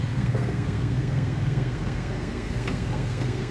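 Steady low mechanical rumble from running machinery, with a couple of faint clicks about half a second and three seconds in.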